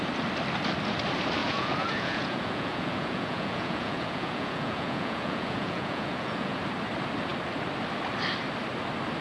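Ocean surf washing steadily, swelling slightly about a second or two in.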